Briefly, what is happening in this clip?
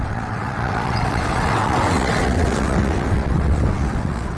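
Road traffic on a town street.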